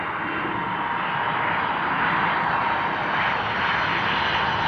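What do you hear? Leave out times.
Jet airliner engines running on landing: a Boeing 777-200's twin engines running loud as it touches down and rolls out.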